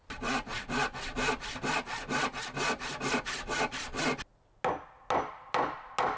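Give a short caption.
Hand saw cutting across a wooden board.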